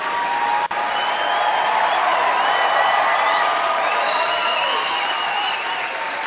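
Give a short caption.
A large audience applauding, with a few pitched cheers or whoops rising above the clapping.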